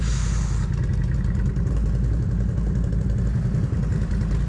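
ATV engines idling, a steady low rumble, with a brief hiss less than a second in.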